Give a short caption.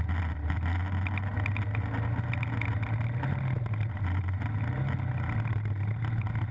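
Off-road vehicle engine running under way, heard on board with wind rush.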